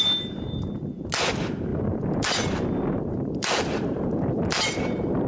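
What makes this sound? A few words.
revolver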